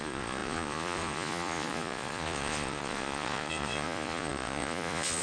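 Large truck running: a steady, dense engine noise with hiss across the whole range.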